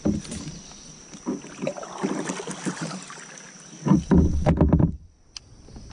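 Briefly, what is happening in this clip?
Knocks, bumps and rubbing from close handling in an inflatable kayak while a fishing rod is worked.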